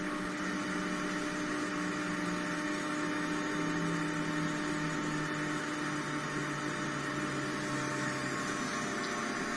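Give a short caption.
SNCF Z 5600 double-deck electric train slowing as it pulls in, its traction motors whining in several tones that fall steadily in pitch as it brakes.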